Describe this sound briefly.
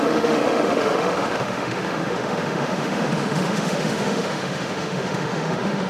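Automatic car wash heard from inside the car.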